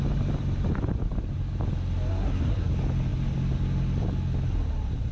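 BMW R1200GS flat-twin (boxer) engine running steadily as the motorcycle rides along, with wind rushing over a helmet-mounted camera's microphone.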